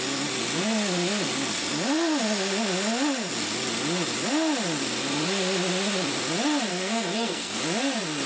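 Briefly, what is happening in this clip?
Motor-driven cloth buffing wheel running against the fret ends and edge of a bass guitar fingerboard, its pitch wavering up and down over a steady hiss.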